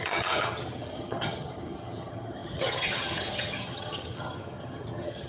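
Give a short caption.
Milk being poured from a small cup into a kadai already holding milk, a soft liquid pouring and splashing sound with a few light clicks.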